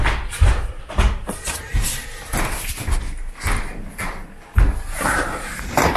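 Handling noise from a camera being picked up and carried: irregular thumps, knocks and rubbing, with one heavier bump about four and a half seconds in.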